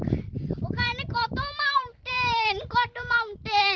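A young boy singing in a high voice: a string of short held notes, several dipping in pitch at their ends, with wind rumbling on the microphone.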